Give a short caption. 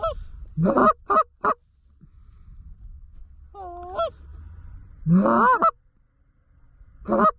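Canada goose calls blown in quick runs of three or four short, loud honks and clucks, with softer drawn-out moans between the runs: hunters calling geese in toward the decoys.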